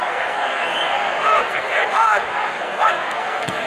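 Stadium crowd noise at a football game, a steady roar of the crowd with scattered shouts rising out of it and a couple of sharp clicks about three seconds in.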